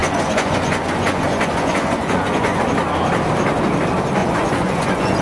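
Atlas stationary steam engine running steadily with its belt drives, a continuous mechanical clatter with rapid ticks running through it.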